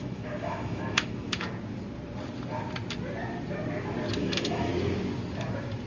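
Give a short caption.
Scattered light clicks and taps of a jigsaw's plastic housing half being handled over the open tool.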